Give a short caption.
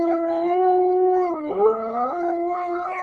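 Husky howling.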